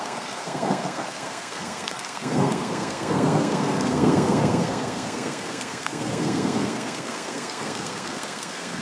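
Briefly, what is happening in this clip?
Steady rain falling on a lake.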